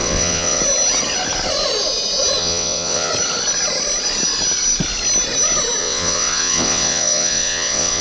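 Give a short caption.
Electric motor and drivetrain of a 1:10 scale RC rock crawler whining, the pitch wavering as it creeps over rock, with a few light knocks of tyres and chassis on stone.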